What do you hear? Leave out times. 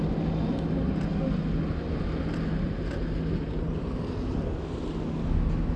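Rainy town-street ambience: a steady hiss of traffic and tyres on wet roads under a steady low engine hum, with a few faint ticks.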